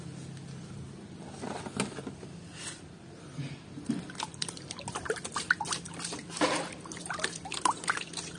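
Muddy water sloshing and splashing in a plastic bucket as a hand scrubs a plastic toy figure under the surface. The splashes and drips are small, irregular and fairly quiet, getting busier from about halfway through.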